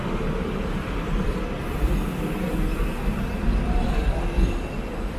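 Hong Kong electric double-decker tram running along its street track, a steady low rumble of the wheels on the rails, heard from on board.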